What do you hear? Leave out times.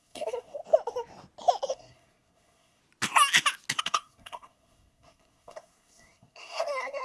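Kitten mewing and crying in repeated bouts of high, wavering cries, hungry as it tries again and again to suckle from a dog that has no milk for it.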